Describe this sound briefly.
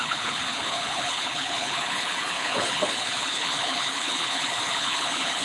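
Band sawmill running: a steady mechanical drone with a few steady whining tones, its sound changing abruptly a few times.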